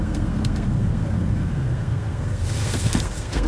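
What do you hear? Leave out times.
Car moving in slow traffic: a steady low rumble of engine and road noise.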